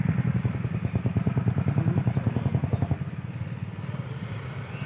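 Tractor diesel engine running under load, hauling two trailers loaded with sugarcane, with a fast, even exhaust chug. The beat is strongest for the first three seconds, then fades.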